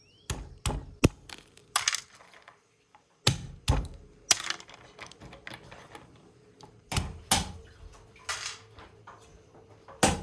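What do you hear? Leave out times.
Walnuts being cracked with a small hammer on a wooden board.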